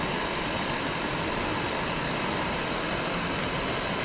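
Steady, even rushing background noise of a large train station concourse, holding the same level throughout.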